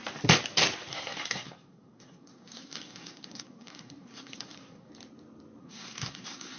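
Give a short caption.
Paper burger wrapper and paper takeout bag crinkling and rustling as a wrapped fast-food burger is handled and unwrapped.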